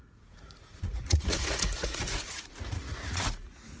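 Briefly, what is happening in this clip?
Paper documents being handled.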